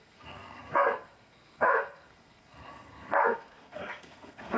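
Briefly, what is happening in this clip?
Briard dogs barking in play: a string of over a dozen short, sharp barks at irregular intervals, some coming in quick pairs.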